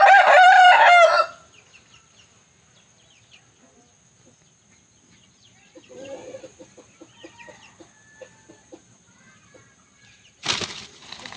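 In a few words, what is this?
rooster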